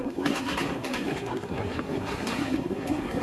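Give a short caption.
Passenger train running along the track, heard from a coach doorway.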